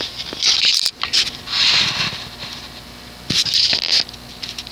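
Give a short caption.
Ceiling fan on its low speed with a faint steady hum, under irregular bursts of rustling and clicking.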